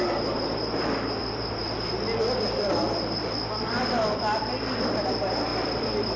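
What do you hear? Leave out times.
Murmur of many overlapping voices in a crowded hall, under a steady high-pitched whine and a low hum.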